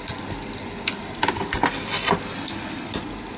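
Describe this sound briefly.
Irregular small clicks, taps and light scrapes from fingers working at a diecast metal model aeroplane, with quieter stretches in between.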